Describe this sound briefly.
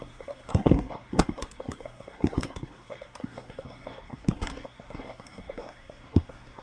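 Irregular, sharp clicks of a computer mouse, some louder than others, over a low steady hum.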